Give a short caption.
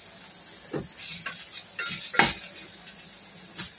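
Potato strips frying in hot oil in a metal pan, a steady high sizzle that grows slightly quieter, while a steel spatula turning them scrapes and clicks against the pan at irregular intervals.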